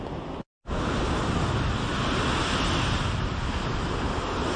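Sea surf washing against the shore, with wind buffeting the microphone. The sound drops out completely for a moment just under a second in, then carries on steadily.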